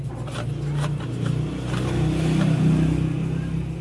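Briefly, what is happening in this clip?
A motor vehicle's engine passing by.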